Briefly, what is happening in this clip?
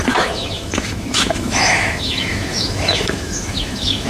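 Small birds chirping over and over, with a few sharp clicks and knocks from the plastic blender jug and cup being handled.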